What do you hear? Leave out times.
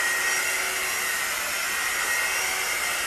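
Handheld electric heat gun running steadily, a rush of blown air with a thin motor whine over it, played over wet poured acrylic paint to bring up cells.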